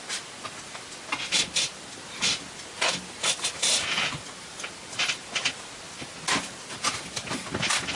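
Aluminium bottom case of an A1707 Touch Bar MacBook Pro being handled and pressed down into place on a wooden table: scattered clicks and taps, the sharpest about three seconds in and again about six and a half seconds in.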